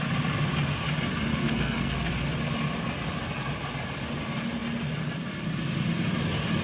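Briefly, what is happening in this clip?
N gauge model trains running on the layout: the locomotives' small electric motors whine steadily over a low rumble of wheels on the track.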